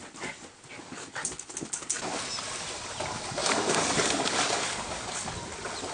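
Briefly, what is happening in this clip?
Dogs splashing as they swim across a swimming pool after a ball.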